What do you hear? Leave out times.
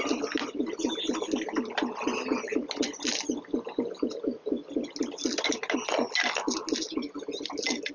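Wooden boards knocking and clacking together as they are handled against a half-built wooden frame.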